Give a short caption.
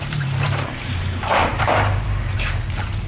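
Tap water running and splashing into a plastic colander as cut green chilies are rinsed and turned over by hand. A few louder knocks come through along the way.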